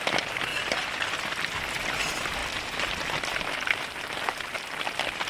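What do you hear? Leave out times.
Rain pattering steadily on the hot tent's fabric.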